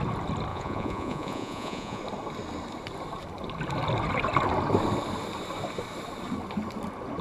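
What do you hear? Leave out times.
Underwater sound of scuba divers breathing through regulators.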